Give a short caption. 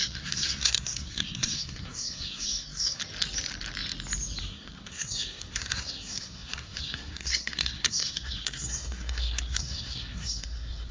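Small birds chirping almost without pause.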